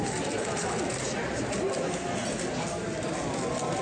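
Indistinct chatter of many people in a large room, a steady background babble with a few faint clicks.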